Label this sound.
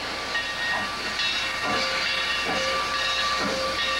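steam locomotive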